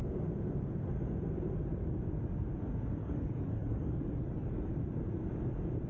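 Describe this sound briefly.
Ducati Multistrada motorcycle under way: steady wind rush buffeting the mounted camera's microphone, with engine and road noise underneath.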